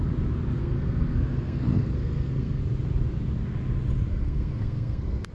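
Strong wind buffeting the microphone: a steady, loud low rumble with hiss above it. A single sharp click near the end.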